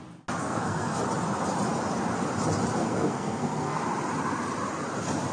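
Steady rushing noise of moving vehicles. It cuts in abruptly about half a second in, after a brief fade to quiet.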